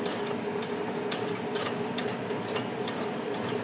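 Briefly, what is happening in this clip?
Fishing boat's machinery running with a steady hum while a purse seine full of fish is hauled alongside, over a constant crackle of small splashes and ticks from fish thrashing at the surface of the net.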